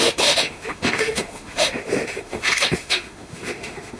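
Cardboard shipping box being handled and its flaps worked open: irregular rustling and scraping of cardboard.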